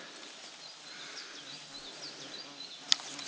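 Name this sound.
insect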